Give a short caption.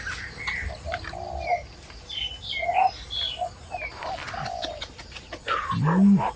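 Repeated short animal calls, with scattered sharp knocks.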